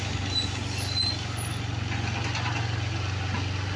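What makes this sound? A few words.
motorcycle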